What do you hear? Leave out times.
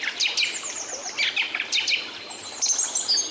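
Several songbirds singing and chirping at once, short high phrases overlapping one after another.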